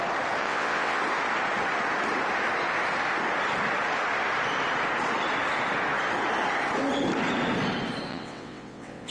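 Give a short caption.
Tennis in an indoor hall.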